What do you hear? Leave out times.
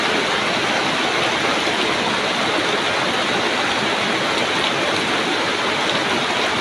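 Steady rain falling on the broad leaves of banana plants, an even hiss of water that holds at one level throughout.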